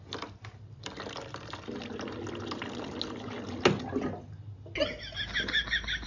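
Water dispenser tap running into its drip tray as a cat works it, with a sharp click about three and a half seconds in. Then a cat laps water quickly from the tray, about four laps a second, over a low steady hum.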